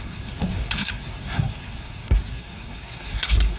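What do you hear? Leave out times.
A baboon's hands and feet thumping and knocking on a car windscreen and bonnet, heard from inside the car: a series of irregular dull knocks.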